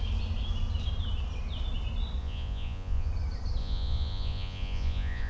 15:39 Berlin, Königsheide, Teich - pond ambience